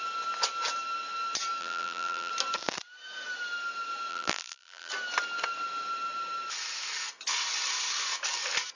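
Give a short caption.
A run of workshop tool sounds in quick succession.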